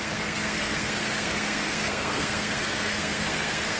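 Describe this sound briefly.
Steady rush of airflow on an aircraft in flight, with a constant low hum beneath it.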